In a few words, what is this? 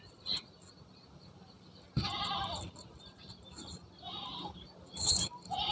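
animal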